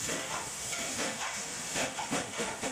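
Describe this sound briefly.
Nickel Plate Road 765, a 2-8-4 Berkshire steam locomotive, hissing steam from its open cylinder cocks as it moves slowly along the track.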